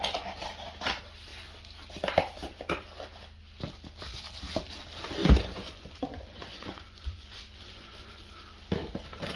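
A cardboard box being opened and unpacked by hand: irregular rustling, scraping and crinkling of the flaps, bubble wrap and paper, with one louder thump about halfway through.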